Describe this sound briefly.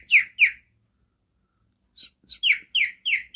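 Cockatiel singing: long, fast, even runs of short repeated whistled chirps, broken by three short pauses.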